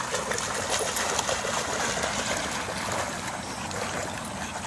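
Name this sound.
water splashing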